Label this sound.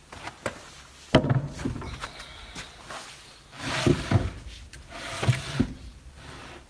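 cordless drill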